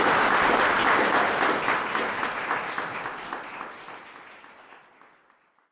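Audience applauding, many hands clapping, fading out steadily to silence about four and a half seconds in.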